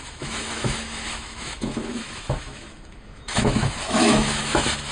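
Handling noise: scattered knocks and rustling as the camera and the stand's metal desk-clamp parts are handled. The sound turns suddenly louder about three and a half seconds in.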